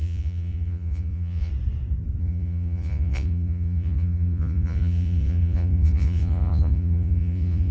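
Steady low background rumble, with a few faint, light clicks of fingers and thread at a sewing machine's plastic thread guides.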